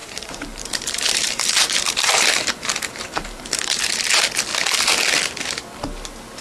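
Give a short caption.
Foil trading-card pack wrappers (Panini Elite basketball packs) crinkling and tearing as the packs are opened by hand.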